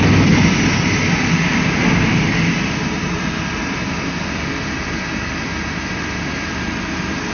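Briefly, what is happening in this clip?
Steady hum of industrial machinery running, with several steady tones.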